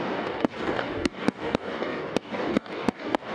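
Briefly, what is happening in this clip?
Professional fireworks display firing without a break.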